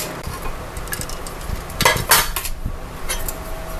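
Metal clicks and clanks of a stovetop pressure cooker's lid being unlocked and lifted off once its pressure is gone, with two sharp metal clinks about two seconds in.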